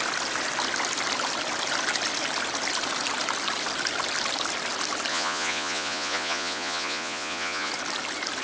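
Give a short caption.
A stream flowing: a steady rush of water with a constant fine patter of small splashes and trickles.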